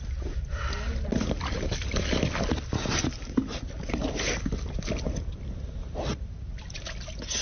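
Rubber boots splashing and sloshing through shallow muddy water, with gloved hands scrabbling in a puddle among loose stones: a series of irregular splashes and knocks over a steady low wind rumble on the microphone.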